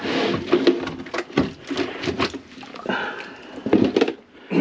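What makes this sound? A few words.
drain snake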